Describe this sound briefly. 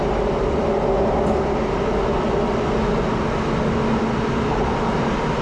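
Singapore MRT metro train running at a steady speed, heard from inside the carriage: a continuous rumble and rush of wheels on rail with a low electric motor whine held at a near-constant pitch.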